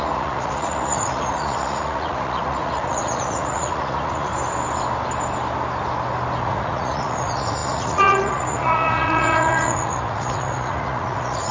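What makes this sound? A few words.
locomotive horn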